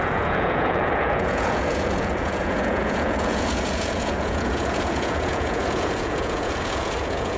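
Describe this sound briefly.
Lockheed C-5M Super Galaxy's four General Electric F138 turbofan engines spooling up to takeoff power.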